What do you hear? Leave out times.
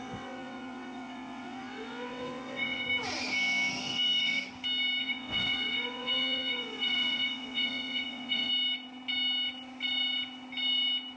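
Electric counterbalance forklift manoeuvring: a steady hum with a motor whine that rises and falls in pitch.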